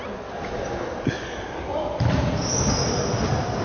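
Futsal match sounds on an indoor court: a single ball thump about a second in, then the low noise of play with high shoe squeaks on the court floor.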